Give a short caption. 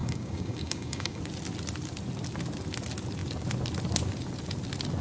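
Campfire of burning firewood crackling.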